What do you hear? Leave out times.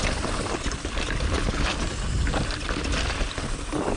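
Mountain bike riding down a rocky dirt singletrack: a steady low rumble of wind on the microphone and tyres on dirt, with frequent sharp rattles and clacks from the bike as it goes over rocks.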